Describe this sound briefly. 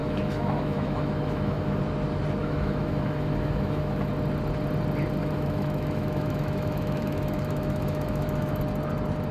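Steady mechanical hum of a refrigerated ice-cream vending machine's cooling unit, with a constant tone held over it.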